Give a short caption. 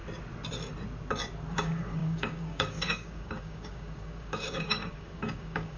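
Metal spoon stirring dry flour in a ceramic bowl, clinking and scraping against the bowl's rim and sides in irregular taps.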